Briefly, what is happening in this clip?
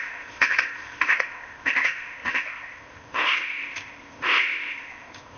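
JJ Lares Hybrid duck call blown by mouth, imitating a mallard hen.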